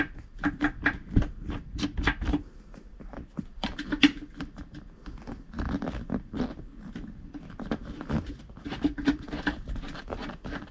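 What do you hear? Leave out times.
Fingers turning and handling chrome thumb screws at a motorcycle seat mount on a painted steel fender: an irregular run of small metal clicks and taps, with scratching and rubbing of the vinyl seat cover between them.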